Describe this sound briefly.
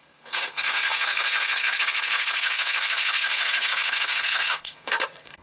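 Hacksaw cutting through a metal tube. Faint strokes come first.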